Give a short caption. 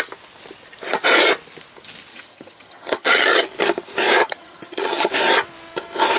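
Chef's knife slicing red bell pepper and red onion on a wooden cutting board, in short irregular strokes that come in runs with brief pauses between them.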